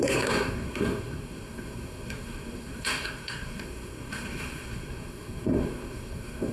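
Small clicks and taps of a refillable Creed perfume atomizer's metal parts being fitted together, a handful of separate clicks with the loudest cluster about half a second in. Near the end the atomizer case is set down on a wooden table with a heavier knock.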